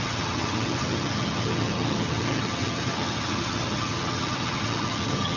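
Steady low hum of a running kitchen appliance motor, with an even hiss over it.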